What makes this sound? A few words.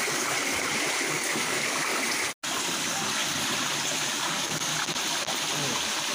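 stream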